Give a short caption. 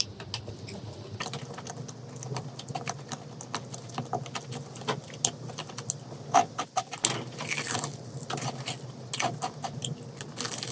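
Close-miked eating: biting and chewing crispy fried chicken, with many sharp crunches and crackles.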